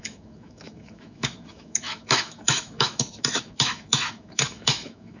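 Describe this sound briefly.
A person eating with fork and spoon: chewing and cutlery clicking and scraping on a plate, in quick irregular runs of sharp clicks.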